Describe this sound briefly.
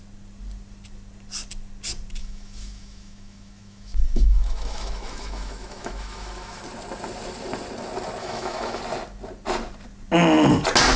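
Felt-tip marker strokes on a sticky note lying on a steel bench, a run of short sharp strokes as words are crossed out.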